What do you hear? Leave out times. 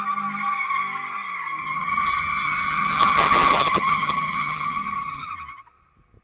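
FSO Polonez sliding in donuts: its rear tyres squeal loudly and steadily under the spinning wheels while the engine is held high in the revs, dipping and picking up again several times.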